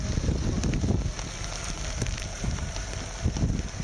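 Wind buffeting the microphone in irregular low gusts, strongest in the first second and a half, over the steady hiss of rain.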